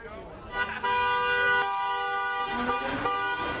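A car horn held for nearly three seconds, starting about a second in, sounding as a steady chord of several tones.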